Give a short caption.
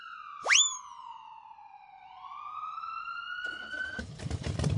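Police siren wailing in slow rising and falling sweeps.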